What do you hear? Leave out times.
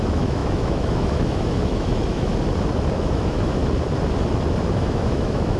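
Loud, steady wind noise buffeting the microphone from airflow past a camera in flight: a deep, even rush with no breaks.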